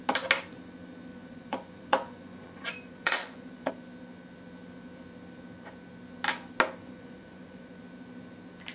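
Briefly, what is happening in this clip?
About ten irregular light metal clinks and knocks, some in quick pairs, as an aluminium machinist's square and a metal flashlight are set down and shifted on an aluminium build plate. A faint steady hum runs underneath.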